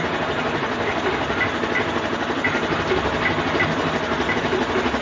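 Single-cylinder motorcycle engine idling steadily at about 1400 rpm with no throttle, a fast even chugging.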